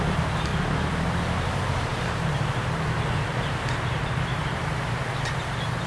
Kinmen County, Taiwan - Beef Wood
Birds singing, Wind, In the woods, Beef Wood
Zoom H2n MS+XY
福建省, Mainland - Taiwan Border, 3 November